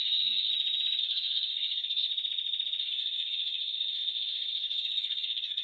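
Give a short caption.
Female ashy tailorbird giving its long rapid trill ('ngetir').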